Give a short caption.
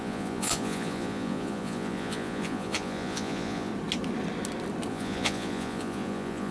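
Hobby knife picking and cutting at tape wrapped around a circuit board: about a dozen sharp clicks, ticks and small crackles of tape tearing, spaced irregularly over a faint steady hum.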